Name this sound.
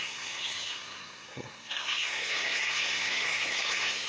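pouring water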